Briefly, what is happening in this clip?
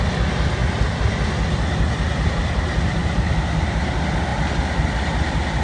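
MLW/Alco 251F 16-cylinder diesel prime mover of an LRC locomotive running steadily while warming up after a cold start, its exhaust still heavy with smoke.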